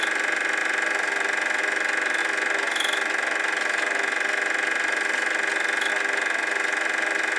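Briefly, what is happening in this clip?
Super 8 film projector running: a steady mechanical whirr from its motor and film transport.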